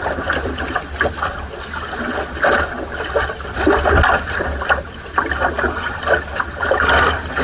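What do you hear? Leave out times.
Water rushing and splashing along the hull of a small wooden sailing dinghy under way, with louder slaps of spray several times as the bow meets waves.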